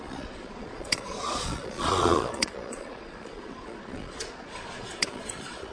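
A few sharp, single clicks of a computer mouse and keyboard, three spread over several seconds, with a loud breath into the microphone about one and a half seconds in, over faint room hiss.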